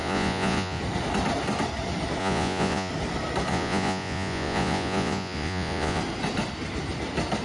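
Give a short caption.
JR Utsunomiya Line electric commuter train entering the station at low speed, its wheels clacking over the rail joints in a long run of sharp clicks over a steady rumble.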